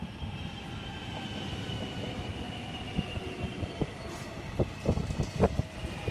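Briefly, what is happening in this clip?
X'Trapolis 100 electric suburban train running in along the platform as it slows, its rumble growing louder.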